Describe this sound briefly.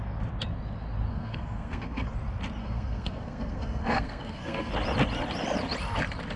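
Traxxas Slash 2WD VXL RC trucks running laps, their brushless electric motors whining up and down in pitch over a steady rushing noise, with scattered sharp clicks and knocks.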